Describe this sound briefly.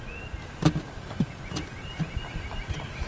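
Hands working super glue into a crack in a guitar's spruce top, giving a few sharp clicks, about four in all. Birds chirp faintly throughout.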